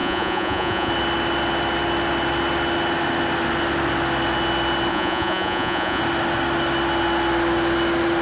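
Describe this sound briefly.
Heavy diesel farm machinery running in a maize silage harvest.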